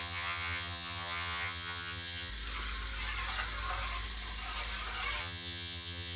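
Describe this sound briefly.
Metal spoon stirring dissolved green jelly mixture in hot water in a steel pot, the liquid swishing, over a steady hiss and low hum.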